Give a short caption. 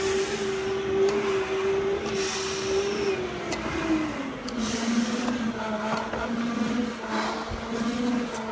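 Stair-climbing machine motor humming steadily.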